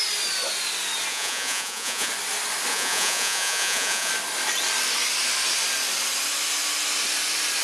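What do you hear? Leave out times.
Handheld rotary carving tool with a ball-shaped burr grinding into wood, running with a steady high whine.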